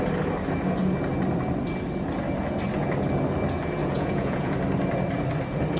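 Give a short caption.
Wheels of a hard-shell rolling suitcase running across a hard floor: a steady rumble with scattered light clicks.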